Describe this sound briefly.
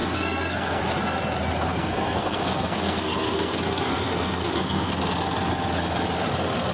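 Takeuchi TL240 compact track loader's diesel engine running steadily as the machine drives and turns, with its backup alarm beeping in several spells as it reverses.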